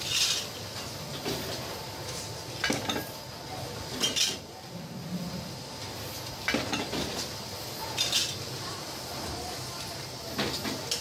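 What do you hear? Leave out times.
Sheets of galvanized steel clanking.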